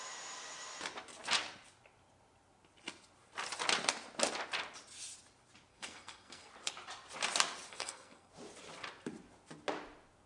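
A cordless stick vacuum runs steadily and cuts off about a second in. Then come intermittent rustling, scraping and tapping in several short clusters as carpet tiles are handled and laid on a hard floor.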